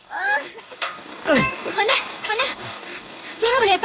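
Voices speaking or calling out, with a few metallic clinks about a second in, typical of hand tools striking on a building site.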